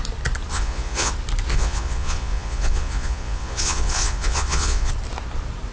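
Typing on a computer keyboard: scattered keystrokes with a quicker flurry of keys about three and a half seconds in.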